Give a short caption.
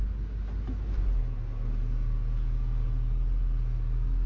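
The motorhome's 7.4-litre 454 big-block V8 on its Chevy P30 chassis running steadily at low revs, heard from inside the cab.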